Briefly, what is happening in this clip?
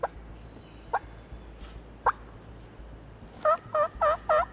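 Turkey clucks and yelps.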